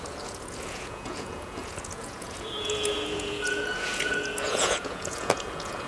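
Wet squishing of rice and dal being mixed by hand on a plate, with a few sharp clicks and the loudest one near the end.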